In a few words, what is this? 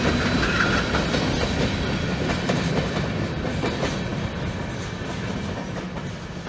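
freight train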